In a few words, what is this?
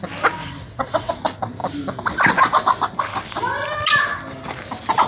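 farm animal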